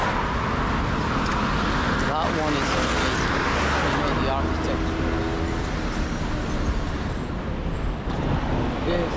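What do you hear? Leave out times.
Road traffic on a busy multi-lane city road.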